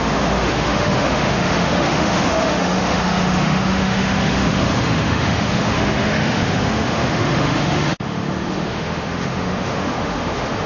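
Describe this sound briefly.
Hino heavy trucks' diesel engines running as they pass slowly through a bend, over steady road traffic noise.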